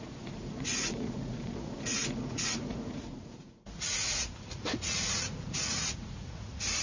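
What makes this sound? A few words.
spray can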